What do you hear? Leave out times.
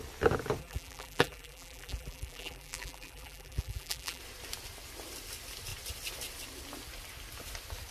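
Egg frying in oil in a nonstick pan.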